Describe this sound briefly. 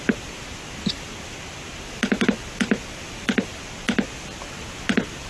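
Computer mouse clicking: sharp clicks, mostly in close pairs like a button's press and release, about a dozen in all.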